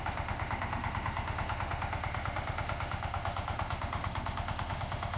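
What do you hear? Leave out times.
Two-wheel power tiller's single-cylinder diesel engine running steadily, with a fast, even chug.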